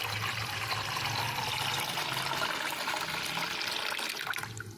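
Water poured from a glass into a steel saucepan already part-filled with liquid, splashing steadily and stopping shortly before the end.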